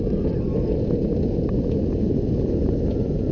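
Loud, steady rumble of wind and track noise on a rider's camera as a roller coaster runs at speed.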